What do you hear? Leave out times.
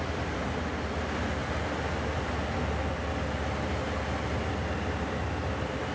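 Cockpit noise of a 1946 Aeronca Champ in flight: the small air-cooled flat-four engine and propeller droning steadily with wind rushing past, heard from inside the cabin.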